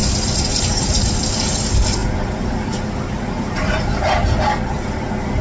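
Kitchen tap running, turned off about two seconds in. A few faint utensil clinks follow.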